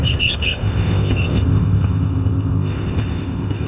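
A few short, high bird chirps in the first second, with one more a little later, over a steady low hum.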